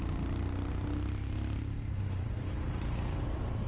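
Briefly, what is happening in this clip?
Royal Enfield Himalayan's 411 cc single-cylinder engine running through a GPR aftermarket exhaust while the bike is ridden, a steady deep exhaust note.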